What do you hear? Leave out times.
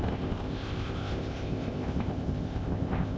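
Steady wind rumble on the microphone while travelling in a moving vehicle, with a faint whine that drifts slightly in pitch.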